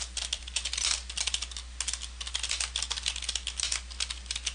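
Typing on a computer keyboard: a quick, irregular run of faint key clicks.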